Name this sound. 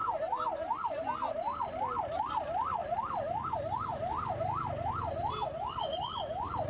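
siren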